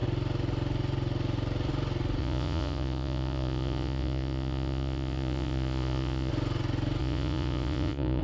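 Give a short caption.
Kawasaki KLR 650's single-cylinder engine running as the motorcycle is ridden.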